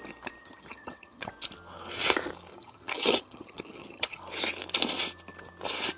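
Close-miked biting and chewing of a sauce-covered crispy fried chicken drumstick: a handful of crunching bites, the loudest about two, three, five and six seconds in, with quieter chewing between them.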